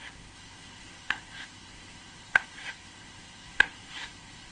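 Kitchen knife slicing through a beetroot, the blade clicking down onto the cutting board about once every second and a quarter, each click followed by a fainter second click.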